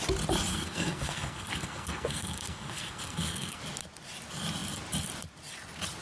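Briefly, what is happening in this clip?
Dead wood being cut and broken up for firewood: irregular scraping strokes with sharp cracks and snaps.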